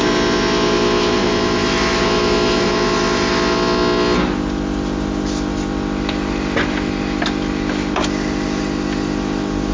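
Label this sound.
electrical hum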